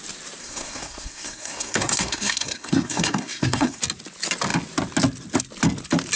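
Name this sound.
fish handling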